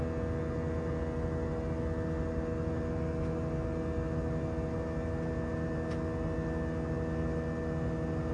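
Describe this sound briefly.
The IAE V2500 turbofan engines of an Airbus A319 in climb thrust, heard from inside the cabin. A steady rumbling roar is overlaid by a chord of several level, unwavering tones, the multi-tone 'engine symphony' of these engines.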